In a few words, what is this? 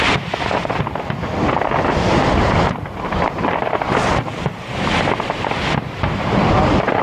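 fireworks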